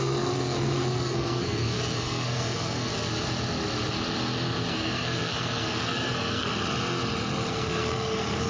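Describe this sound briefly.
Modified pulling tractor's engine at full throttle, hauling the weight-transfer sled down the track.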